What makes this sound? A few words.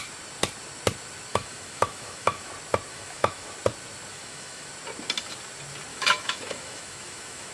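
hand tool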